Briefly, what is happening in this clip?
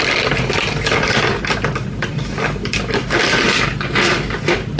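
Rapid, irregular clicking and rustling of plastic parts bags and packaging being handled and dug through in a cardboard kit box.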